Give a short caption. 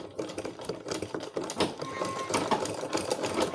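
Sewing machine running, a quick clatter of needle strokes as it stitches layered fabric, padding and stiffener together.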